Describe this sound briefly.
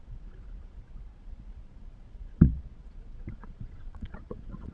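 Water movement heard through an underwater camera beneath a kayak: a low, muffled rumble with scattered clicks and several dull knocks.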